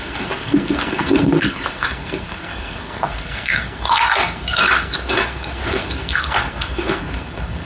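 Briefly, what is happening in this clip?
A person eating with her fingers, chewing quietly with wet mouth clicks and smacks and a few sharper bites. She is eating sticky rice with pounded pla ra fish-paste chili dip and raw vegetables.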